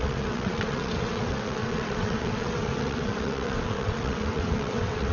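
A honeybee colony buzzing steadily in an opened hive, a continuous hum of many bees.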